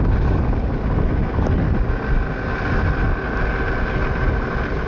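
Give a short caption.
A vehicle engine running steadily.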